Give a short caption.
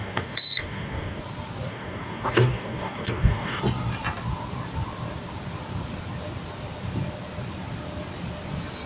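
Handheld Zurich ZR13 OBD-II scan tool beeping.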